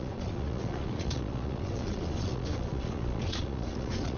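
Large glossy playing cards being handled and slid off a small stack on a wooden tabletop: a faint papery rubbing with two light snaps, one about a second in and one past three seconds.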